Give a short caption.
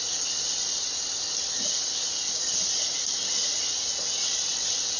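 Beaten egg sizzling steadily in hot oil in a stainless steel pan as it is scrambled with a slotted spatula, with a few light scrapes.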